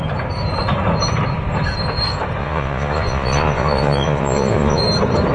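Hitachi Zaxis 200 crawler excavator running: a steady diesel engine rumble with light mechanical clatter.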